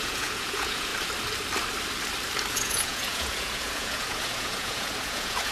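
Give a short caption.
Steady trickle of running water.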